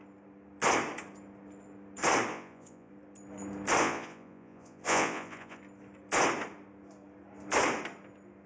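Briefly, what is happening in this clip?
.45-calibre Heckler & Koch UMP-type carbine fired in single shots, about sixteen in all, each a sharp crack that rings off the walls of an indoor range.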